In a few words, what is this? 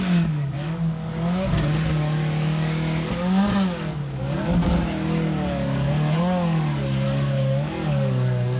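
truck engine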